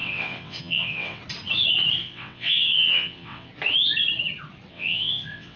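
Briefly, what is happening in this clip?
Yellow-vented bulbul calling.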